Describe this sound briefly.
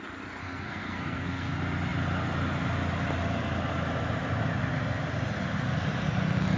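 Motor vehicle going past.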